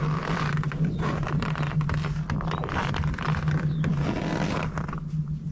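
Crunching and scraping on packed snow in a few slow bursts, with many small clicks, over a steady low hum.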